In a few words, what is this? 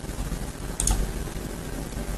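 computer mouse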